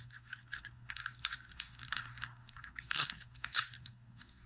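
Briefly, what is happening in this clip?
Black-and-green plastic fidget cube being worked by hand: irregular small clicks of its buttons and switches.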